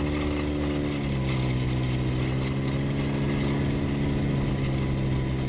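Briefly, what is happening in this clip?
Vehicle engine running while driving, heard from a body-mounted camera.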